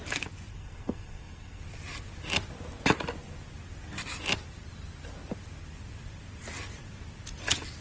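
Kitchen knife cutting a peeled raw potato into chunks held in the hand: short cuts about a second apart, the loudest a little after two and a half seconds in.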